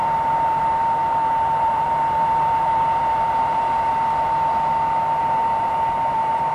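Steady high-pitched whine from an approaching ČD class 460 electric multiple unit, holding one pitch, over a soft even hiss.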